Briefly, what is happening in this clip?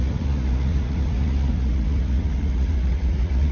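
1962 Chevrolet Nova's engine running at a steady idle after a cold start, a loud, deep rumble.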